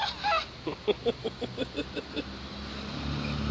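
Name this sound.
vehicle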